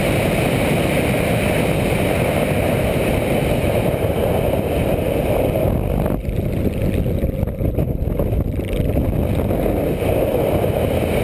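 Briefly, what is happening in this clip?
Onboard sound of a radio-controlled model airplane in flight.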